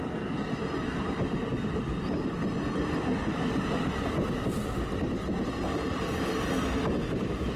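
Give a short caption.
NJ Transit bilevel commuter train passing at speed, its wheels running and clattering over the rail joints and the crossing in a steady loud rush.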